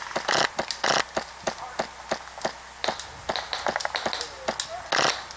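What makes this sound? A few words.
airsoft gun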